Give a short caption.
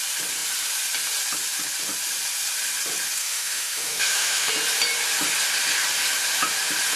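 Food sizzling as it fries in a pan.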